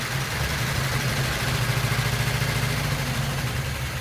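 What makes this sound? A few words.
truck engine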